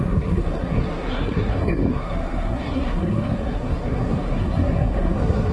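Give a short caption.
Diesel-electric locomotives, an EMD F7 leading, running at low speed with a steady low rumble.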